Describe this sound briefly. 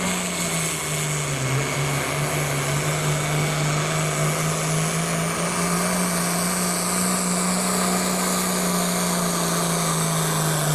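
International Harvester farm tractor's diesel engine running flat out under load as it pulls the weight sled, with a high whine over the engine note.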